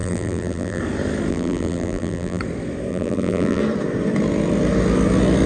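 A convoy of Yamaha RX100 two-stroke single-cylinder motorcycles riding past one after another, several engines running together; the sound dips a little in the middle and grows louder toward the end as more bikes come close.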